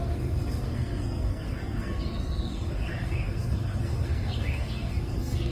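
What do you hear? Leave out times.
Outdoor ambience: scattered short, high bird chirps over a steady low rumble.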